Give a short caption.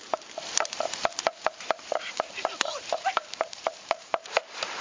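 Open wood fire crackling.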